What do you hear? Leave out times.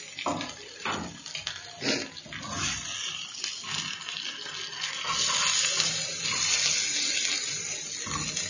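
Chicken pieces sizzling in their own liquid on a hot iron tawa while being turned with metal tongs, with scattered clicks and scrapes of the tongs on the griddle.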